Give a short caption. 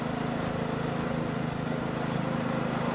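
Ride-on miniature railway train running steadily, heard from aboard: an even mechanical drone with no clear beat.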